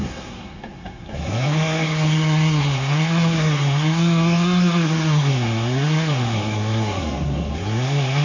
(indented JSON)
{
  "title": "berlin, gropiushaus - wood cutting",
  "date": "2011-08-03 17:45:00",
  "description": "worker cutting wood in the inner yard of gropiushaus, berlin",
  "latitude": "52.43",
  "longitude": "13.47",
  "altitude": "47",
  "timezone": "Europe/Berlin"
}